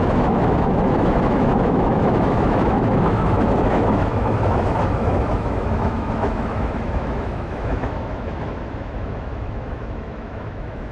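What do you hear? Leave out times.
Electric multiple-unit commuter train passing along a station platform.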